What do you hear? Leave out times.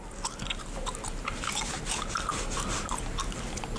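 Bubblegum chewed and cracked close to the microphone: wet chewing with sharp snapping pops at irregular intervals, with a few brief pauses.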